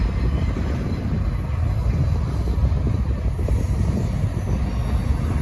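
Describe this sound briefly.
Double-stack container cars of a long freight train rolling past, a steady rumble of steel wheels on the rails.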